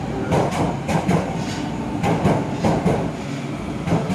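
Footsteps knocking on a tiled underground metro platform, roughly two a second and uneven, over the steady hum of a stopped subway train standing with its doors open.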